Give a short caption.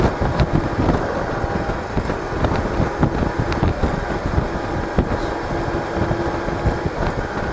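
Cruiser motorcycle engine running steadily while riding at road speed, with wind rushing past the recorder.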